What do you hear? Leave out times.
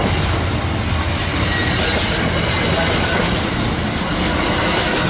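A passenger train's stainless-steel coaches roll past close by, the wheels clicking regularly over the rail joints.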